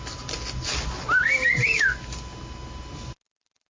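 A man whistles briefly: one short wavering note that climbs and then falls, over faint clicks of trading cards being handled. Near the end the sound cuts out to dead silence.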